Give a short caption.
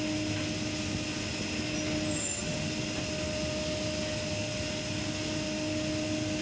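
Toilet paper production line running.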